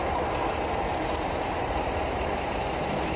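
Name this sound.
diesel locomotive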